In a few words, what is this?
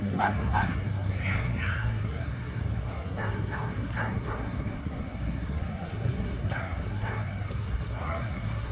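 dog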